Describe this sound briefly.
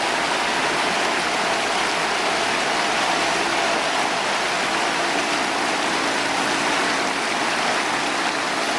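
Rocky mountain stream rushing over stones and small cascades: a steady wash of flowing water.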